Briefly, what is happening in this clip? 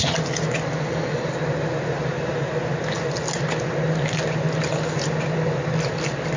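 A dog eating and licking soft, sloppy food, with scattered wet smacking and licking clicks over a steady low hum.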